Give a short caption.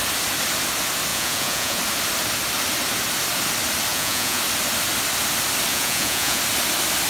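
Dry Falls waterfall on the Cullasaja River pouring over its rock ledge: a steady, even rush of heavy falling water.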